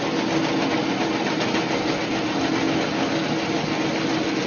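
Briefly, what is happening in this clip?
Sheldon metal lathe running, its rebuilt quick change gearbox set to the fastest feed (53.5 thousandths), so the gear train and lead screw turn and power-feed the carriage.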